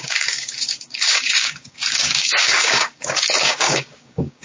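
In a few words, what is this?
card pack wrapper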